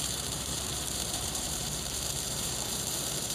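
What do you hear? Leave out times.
Mini MIG welder's arc crackling and hissing steadily as it lays a bead on thin steel box section.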